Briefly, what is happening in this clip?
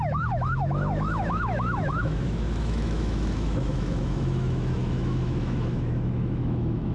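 Motorcycle engines running and revving, rising and falling in pitch.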